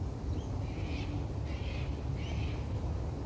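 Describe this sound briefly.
A bird calling outdoors.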